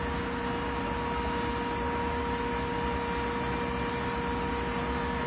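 Mobile crane's diesel engine running steadily during a lift, a constant drone with a steady whine over it.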